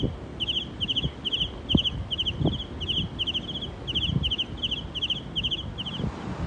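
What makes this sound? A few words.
cricket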